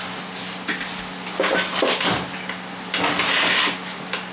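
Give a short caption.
Scattered sharp clicks and light clatter of circuit boards and a mitre gauge being set down, slid and picked up on the metal table of a scroll saw, over a faint steady hum.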